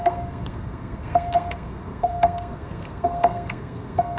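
TV remote pressed repeatedly to flip channels: five short beeps about a second apart, each with a pair of light clicks, over a faint steady hum.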